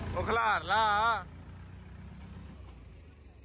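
Diesel engine of a Mahindra 575 DI tractor towing a loaded trolley, running with a low rumble that fades away as it passes. About half a second in, a loud wavering high-pitched call, strongly warbling, cuts in for under a second and is the loudest sound.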